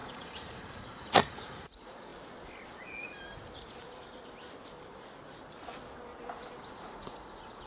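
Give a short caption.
Birds chirping now and then over a steady outdoor background.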